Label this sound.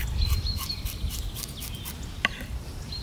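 bird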